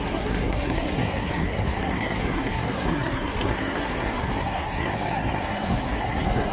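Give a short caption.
Gas chainsaw run up to full throttle in two bursts.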